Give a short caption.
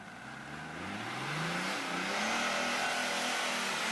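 Off-road 4x4's engine revving hard under load as it climbs a steep grassy bank.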